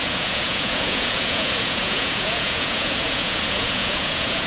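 Waterfall with white water sliding down sloping bedrock into a pool, giving a steady, even rush of falling water.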